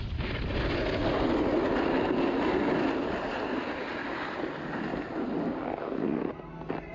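Wind rushing over the microphone and skis scraping and hissing across packed snow during a downhill run, easing off near the end as the skier slows.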